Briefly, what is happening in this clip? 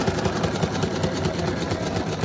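LEGO pneumatic engine running, its valve and cylinder making a rapid, even clatter.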